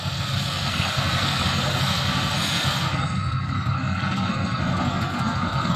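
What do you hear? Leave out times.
Alsthom diesel-electric locomotive 4224 running as it hauls a passenger train slowly into the station, a steady low engine drone.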